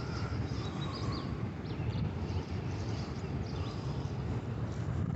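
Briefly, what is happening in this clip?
Birds chirping and singing in short rising and falling calls over a low, steady rumble.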